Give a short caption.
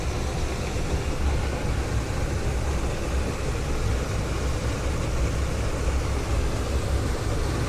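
Steady rushing roar of the Düden River's upper waterfall.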